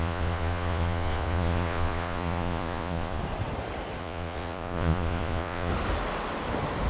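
River water rushing steadily over a rocky ledge, with wind buffeting the microphone in a low rumble.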